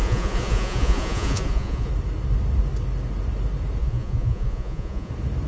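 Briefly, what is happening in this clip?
Steady low road and engine rumble inside a moving car's cabin.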